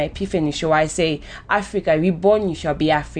The Book Cafe, Harare, Zimbabwe - Barbra Breeze Anderson - Sorrow...
19 October 2012, ~17:00